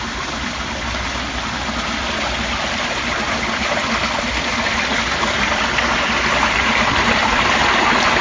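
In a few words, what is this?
stream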